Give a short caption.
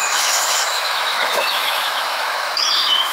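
Steady background noise with small birds chirping now and then, and a few faint knocks.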